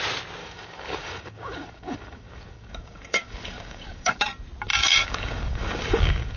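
Camp cookware being handled: a metal frying pan and gear give a few sharp clinks and knocks, the loudest a short burst about four and a half seconds in, over soft rustling of clothing and gear.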